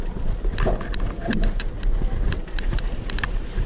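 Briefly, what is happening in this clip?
Bicycle rolling over a stone-slab paved path: a steady low rumble from the tyres, with irregular sharp clicks and knocks as it crosses the slabs.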